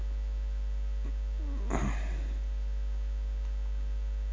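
Steady low electrical hum with a brief, short noise about two seconds in.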